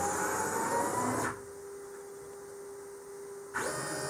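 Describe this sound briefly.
Makko 1070 CNC router's axis drive motors whining as the gantry and spindle head travel, with a slowly rising tone during each move.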